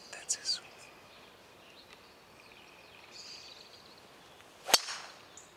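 A driver striking a golf ball off the tee: one sharp crack about five seconds in, with a short ringing tail.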